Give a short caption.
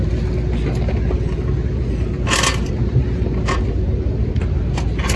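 Steady low street rumble of traffic.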